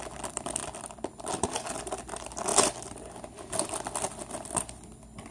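Small plastic toy blind bag crinkling as it is opened by hand, in a run of irregular crackles that are loudest around the middle.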